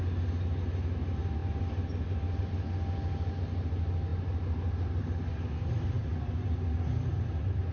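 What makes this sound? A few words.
diesel locomotive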